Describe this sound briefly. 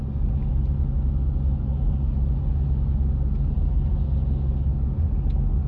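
Car engine and tyre noise heard from inside the cabin while driving at a steady speed, a constant low drone with no change in pitch.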